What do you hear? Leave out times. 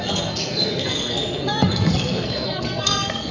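Basketball bouncing on a hardwood gym floor during play, with sneakers squeaking and people talking, echoing in the large gym.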